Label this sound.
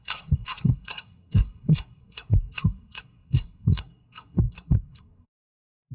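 heartbeat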